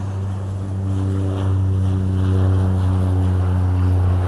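Cessna 208 Caravan's PT6A turboprop at takeoff power during its takeoff roll: a steady propeller drone with a low hum and a stack of higher tones. It grows louder about a second in as the plane passes.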